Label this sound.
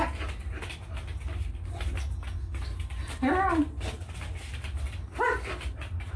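dog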